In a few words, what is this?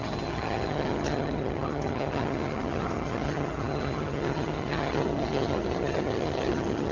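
freight train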